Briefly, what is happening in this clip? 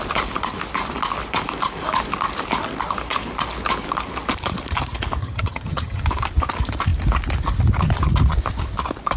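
Horses' hooves clip-clopping on a paved road at a walk, a steady rhythm of sharp hoofbeats.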